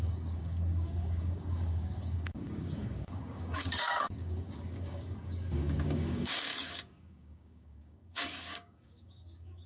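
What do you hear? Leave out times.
Metal tools and bolts clicking and scraping against a rusty air-compressor head as it is taken apart, over a steady low hum.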